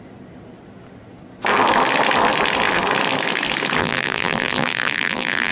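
A long, loud fart with a fast flutter, starting about one and a half seconds in, lasting about five seconds and cutting off suddenly.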